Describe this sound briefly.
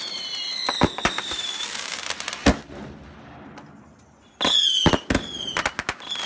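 Consumer fireworks cakes and shells firing.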